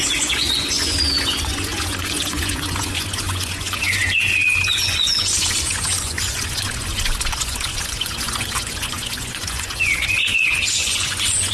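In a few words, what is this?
bird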